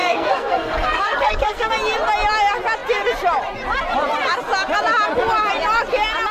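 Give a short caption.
A woman talking continuously, with other voices chattering behind her.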